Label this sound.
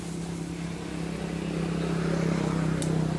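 vehicle engine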